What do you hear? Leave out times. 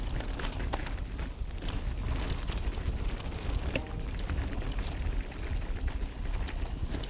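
Wind buffeting an action camera's microphone as a mountain bike rides downhill, with frequent clicks and rattles from the bike on a rocky dirt trail.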